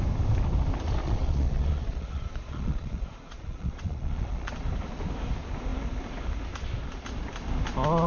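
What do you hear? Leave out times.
Mountain bike riding fast down a dirt singletrack: wind rumbling on the camera's microphone, with tyres on dirt and the bike rattling and clicking over bumps.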